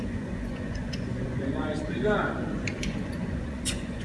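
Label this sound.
voice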